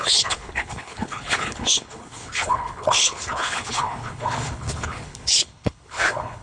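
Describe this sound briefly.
Wolfdogs in rough play: panting and vocal sounds.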